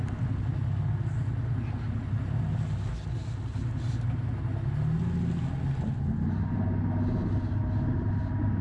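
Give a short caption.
Sportfishing boat's inboard engines running under way during a marlin fight, a steady rumble whose note swells a few times, with wind and sea hiss.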